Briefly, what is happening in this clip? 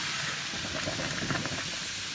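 Boiling water poured from a pot into a kitchen sink drain that has been dosed with baking soda and vinegar.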